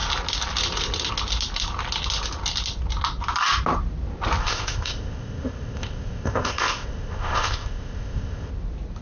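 Dry dog kibble rattling as it is poured into a plastic dog bowl, then a few scattered rustles and clatters as handfuls are scooped back out, the loudest clatter about three seconds in.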